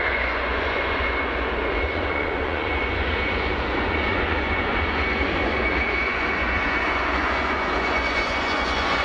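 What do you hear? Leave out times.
Embraer ERJ-190's twin GE CF34 turbofans spooling up to takeoff power.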